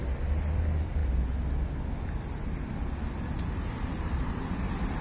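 Road traffic on a multi-lane street: a steady rush of tyres and engines, with a deep rumble that is heavier in the first couple of seconds as vehicles pass.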